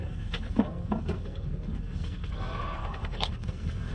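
A few faint clicks and knocks as the lid of a plastic stone crab trap is unlatched and swung open, over a steady low rumble.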